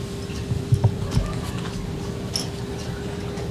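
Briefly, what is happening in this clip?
Audience settling in a small cinema auditorium: scattered small knocks, clicks and seat or body movements.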